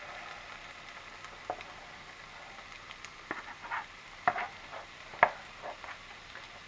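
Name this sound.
frying pan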